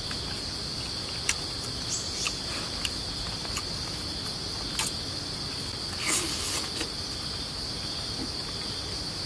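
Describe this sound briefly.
Steady high-pitched drone of insects, with scattered sharp clicks and ticks.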